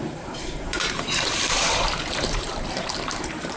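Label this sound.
liquid pouring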